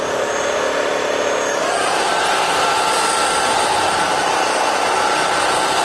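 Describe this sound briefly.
Xiaomi JIMMY JV63 cordless stick vacuum's brushless motor running steadily with a whine. It is switched up through its suction levels.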